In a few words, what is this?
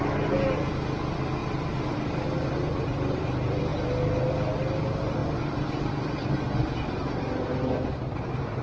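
ATV engine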